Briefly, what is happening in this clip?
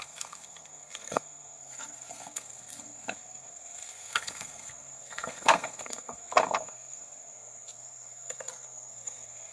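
Steady high-pitched insect chorus droning on one unbroken tone.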